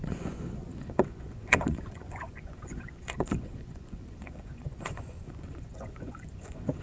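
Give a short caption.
Small fishing boat at rest on the water: irregular light knocks and clicks of wood and gear on the deck and hull over a low steady background.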